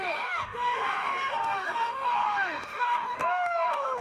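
Several voices shouting and cheering at once, many of them high-pitched, with no break: excited spectators and players yelling on a runner breaking away downfield.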